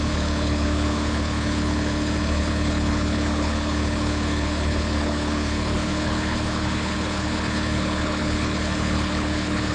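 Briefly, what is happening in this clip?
Woodmizer LT40 sawmill's engine running steadily.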